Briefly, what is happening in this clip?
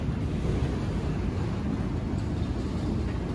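Freight train of enclosed autorack cars rolling steadily past, steel wheels rumbling and clacking on the rails.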